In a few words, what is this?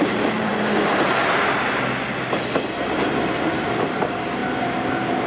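train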